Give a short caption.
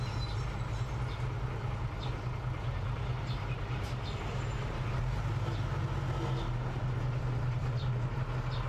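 Small crawler bulldozer's diesel engine running steadily as it pushes dirt, with its steel tracks clanking now and then.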